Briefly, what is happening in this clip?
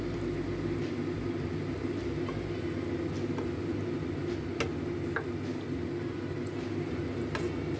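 Pork ribs simmering in sauce in a frying pan: a steady rumbling bubbling with scattered small pops and clicks.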